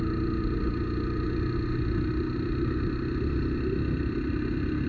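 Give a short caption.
Motorcycle engine running under way, heard from the rider's seat, with a rumble of road and wind underneath.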